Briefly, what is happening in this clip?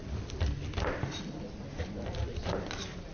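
Chef's knife cutting the rind off a whole pineapple, slicing down the sides and knocking on the cutting board.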